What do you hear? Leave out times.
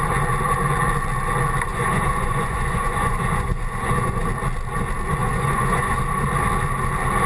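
Steady, loud rush of wind and road noise picked up by a GoPro mounted on the handlebars of a moving road bike, with a low rumble under it.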